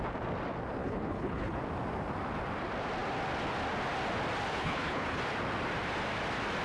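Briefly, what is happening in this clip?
Wind rushing over a wingtip-mounted camera on a radio-controlled plane in flight, with the plane's supercharged YS 115 four-stroke glow engine running underneath as a faint steady note.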